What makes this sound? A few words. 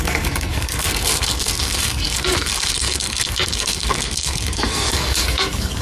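biscuit wrapper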